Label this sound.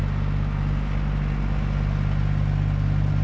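heavy equipment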